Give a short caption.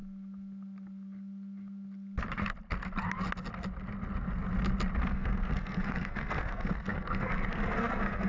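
Onboard sound of a radio-controlled car.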